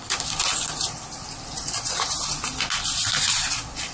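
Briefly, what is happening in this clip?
A sheet of colored origami paper folded in half, pressed flat along the crease and opened out: faint paper rustling with a few short, crisp crackles.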